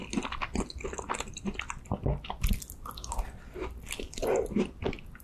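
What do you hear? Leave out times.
Close-miked biting and chewing of a matcha cream tart, the crisp pastry shell crunching. A steady run of small crunches and clicks.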